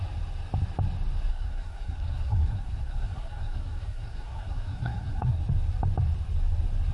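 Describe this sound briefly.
Low, steady rumble of wind on the microphone and water past the hull of a sailing yacht running under spinnaker, heard from a camera mounted on board.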